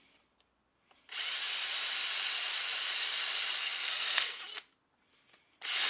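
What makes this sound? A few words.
drill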